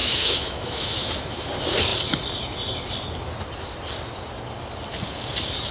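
Nylon sleeping bag rustling and swishing in several short bursts as it is pulled from its stuff sack and shaken out.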